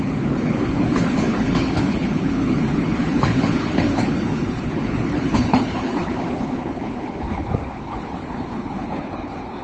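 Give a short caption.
Double-deck passenger train rolling along an underground station platform.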